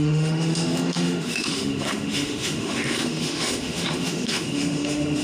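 Metal spoon clinking against a ceramic bowl while eating noodle soup: several short, sharp clinks at irregular intervals, over faint held low tones in the background.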